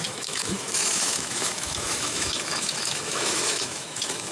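Plastic bags and leaves being handled: scattered crinkles and light clicks over a faint hiss, with a short rustle about a second in.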